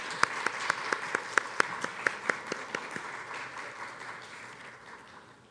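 Audience applauding, with single claps standing out, dying away over the last second or so.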